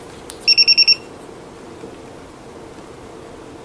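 A sharp click, then a handheld multimeter's piezo beeper gives a quick run of about five short high beeps within half a second as the test leads are shorted together in the resistance range.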